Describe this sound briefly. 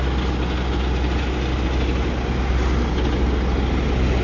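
Semi-truck's diesel engine running at low speed during slow maneuvering, with a steady low drone.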